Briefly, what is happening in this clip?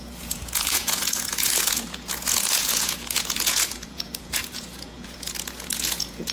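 Thin plastic jewelry packaging crinkling and rustling as it is handled, in irregular clusters of crackles.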